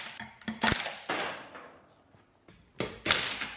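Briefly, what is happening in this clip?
Makita cordless impact wrench hammering in a series of short bursts as it undoes a car's wheel bolts.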